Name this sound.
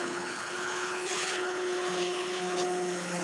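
immersion blender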